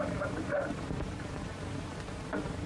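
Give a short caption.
Steady hiss of an old 1930s film soundtrack, with a few faint clicks scattered through it.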